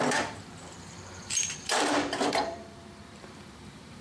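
Brass fittings and regulator parts knocking against each other and the sheet-steel toolbox as they are handled. A few light knocks come first, then a short metallic ring, then a louder ringing clank about two seconds in.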